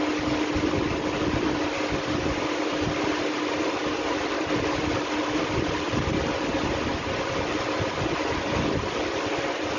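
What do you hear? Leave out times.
Steady machine hum with one constant tone over an unsteady low rumble.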